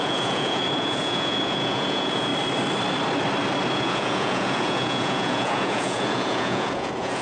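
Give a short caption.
Bombardier R142 subway train running into the station: a loud, steady rumble of steel wheels on rail.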